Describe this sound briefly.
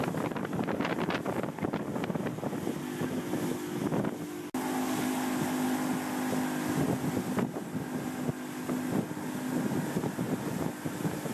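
Motorboat engine running steadily at speed while towing a tube, with wind and rushing water over the wake.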